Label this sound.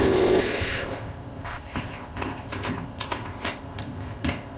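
wood lathe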